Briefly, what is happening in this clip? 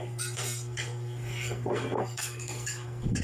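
Light plastic clinks and taps, scattered and irregular, as a toddler handles a plastic bowl and a small utensil, over a low steady hum.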